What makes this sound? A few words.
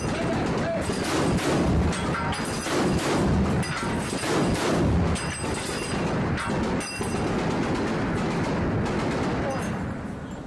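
naval gun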